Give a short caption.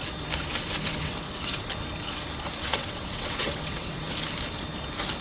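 Manual wheelchair rolling over river cobbles and gravel.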